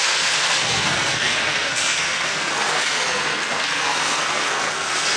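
Ice hockey game in play in a rink: a steady hiss of skates on the ice and rink noise, with a low hum and voices calling out.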